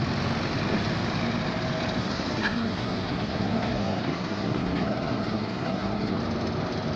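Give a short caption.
Construction machinery running with a steady engine hum, broken several times by loud knocks and clattering.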